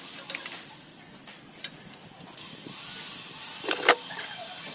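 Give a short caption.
A few sharp clinks and knocks as a gloved hand works at the diesel engine's hoses and fittings.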